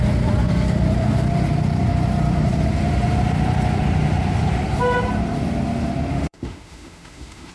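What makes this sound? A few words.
vehicle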